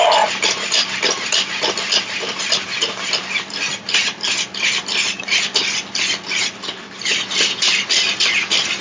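Remote-controlled robot dinosaur toy walking across carpet: its motor-driven legs make a steady run of sharp clicks, about four a second. It opens with a loud harsh burst that stops under half a second in.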